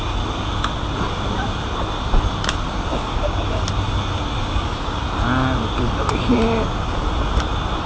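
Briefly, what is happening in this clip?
Auto-glass urethane cutting blade being struck and worked along the edge of the glass.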